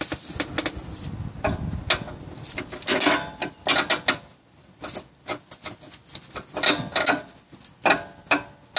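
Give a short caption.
Steel flare nut wrench clinking and scraping against the power steering line's flare nut and the steering rack fitting as it is worked onto the nut: a run of irregular clicks and clanks with short pauses.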